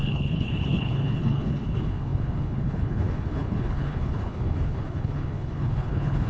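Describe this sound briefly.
Royal Enfield Classic 350's single-cylinder engine running steadily while riding, with road and wind rush.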